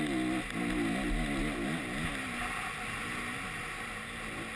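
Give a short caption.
Honda CRF single-cylinder four-stroke motocross bike being ridden hard, its engine revving up through the gears and dropping back again and again as the throttle is opened on the straights and closed for the corners.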